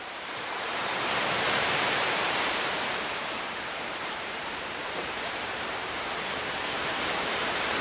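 A steady rushing noise with no tone or rhythm, swelling a little about a second in.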